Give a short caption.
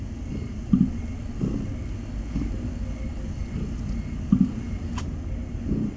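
Cat purring close to the microphone.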